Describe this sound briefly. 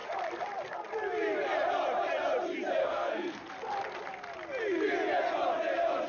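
A large crowd of football ultras chanting and shouting together in repeated phrases.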